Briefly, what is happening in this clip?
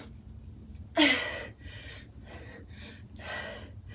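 Hard breathing of a woman working through a set of kettlebell goblet squats.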